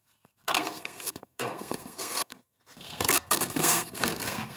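Rubbing and scraping of fingers on a phone right at its microphone as the phone is handled and repositioned. It comes in three loud spells, the last and longest one near the end.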